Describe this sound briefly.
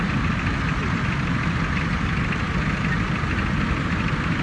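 Several vintage tractor engines running steadily at work, with a fast, even putter.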